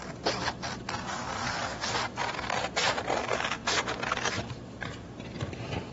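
Scissors cutting through white cardstock: a series of short snips at an uneven pace.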